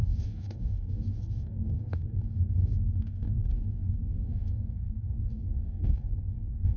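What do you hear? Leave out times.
Low, steady rumble of a car driving slowly, heard from inside the cabin.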